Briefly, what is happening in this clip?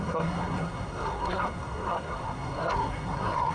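A flock of Canada geese honking.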